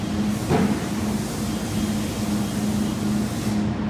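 A steady mechanical hum and hiss, the hum pulsing a few times a second, with one sharp knock under a second in as the clear acrylic guard panels are lifted off the merchandiser.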